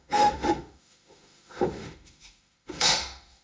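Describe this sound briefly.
The metal vice of a Scheppach MSB1100 metal band saw being worked by hand.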